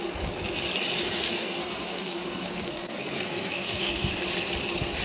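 Shrimp-fritter batter sizzling steadily in hot oil in a small frying pan, a dense even hiss.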